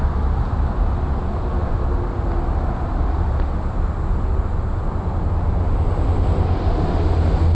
中山高速公路, Hukou Township - Insects and traffic sound
Insects and traffic sound, Next to the highway